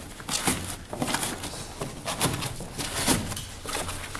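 Cardboard packaging being handled: irregular rustles, scrapes and light knocks.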